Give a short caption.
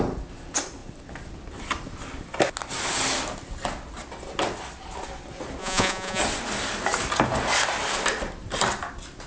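Cardboard retail packaging being opened and handled: flaps and inner boxes rustling and scraping, with many light knocks and clicks.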